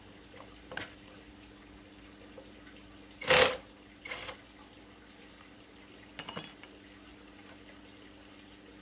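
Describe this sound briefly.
Scattered clinks and knocks of metal bolts, sockets and tools being handled and set down on concrete while a small motorcycle is taken apart.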